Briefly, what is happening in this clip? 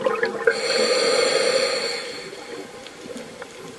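Scuba diver breathing through a regulator, heard underwater through a camera housing.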